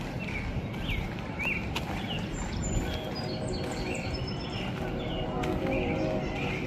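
Small birds chirping over and over in short calls, with a low wind rumble on the microphone and footsteps on a dirt path.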